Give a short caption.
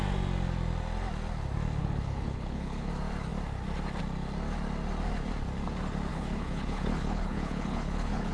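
Motorcycle engine running while riding, its pitch shifting with the throttle.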